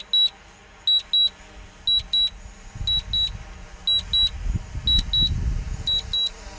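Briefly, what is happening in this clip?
Drone flight app's autolanding alert.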